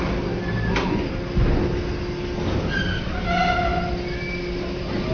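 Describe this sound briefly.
A large coach bus's engine running as it rolls slowly across a ferry's steel-grated loading ramp.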